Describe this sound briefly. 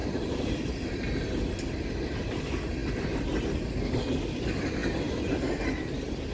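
A train passing, its cars rolling by on the track with a steady, loud noise that sits mostly low in pitch.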